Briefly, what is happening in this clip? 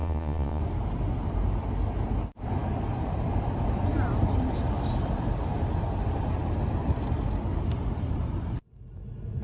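Steady low rumble of a car's engine and tyres on the road, heard from inside the moving car.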